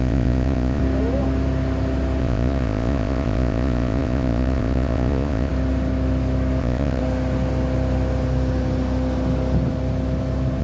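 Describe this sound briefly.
Motorboat engine running steadily while the boat is under way, a constant hum made of several steady tones that holds the same pitch throughout.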